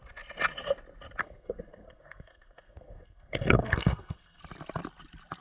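Water sloshing and knocking around a camera held under the surface of a shallow river, with scattered small clicks. About three and a half seconds in comes a louder, short splash of water.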